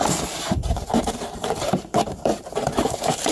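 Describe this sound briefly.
Cardboard-and-plastic blister pack of a toy monster truck being torn open by hand: irregular tearing and crinkling of plastic and card in bursts, with scattered sharp clicks.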